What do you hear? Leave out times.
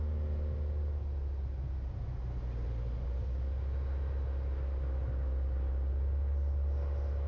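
Vehicle driving along a road: engine running under way over a heavy low rumble of road and wind noise.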